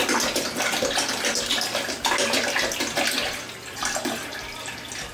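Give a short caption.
Coconut water poured from a plastic bottle into an empty plastic blender jar, a steady stream splashing as the jar fills.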